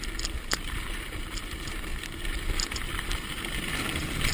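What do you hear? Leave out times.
A mountain bike rolling fast down a dirt trail.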